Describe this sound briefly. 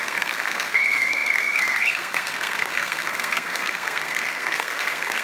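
Large audience applauding, a dense, steady mass of clapping.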